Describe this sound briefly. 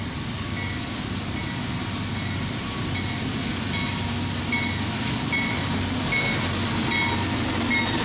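Diesel freight locomotives approaching and passing: a low, steady engine drone with rumbling rail noise that grows steadily louder as the train draws near.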